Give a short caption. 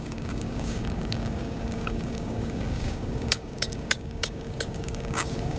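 Rainbow lorikeets close to the microphone.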